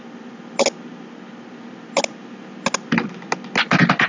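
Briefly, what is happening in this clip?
Computer keyboard keystrokes: a couple of single taps.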